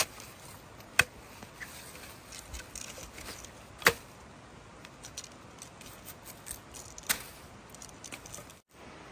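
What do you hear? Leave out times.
Irregular sharp snaps and crackles of bamboo shoots and their husks being broken and handled, a few snaps much louder than the rest.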